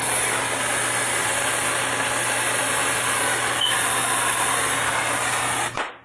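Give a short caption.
Handheld gas torch burning with a steady hiss as it heats a copper pipe joint for soldering.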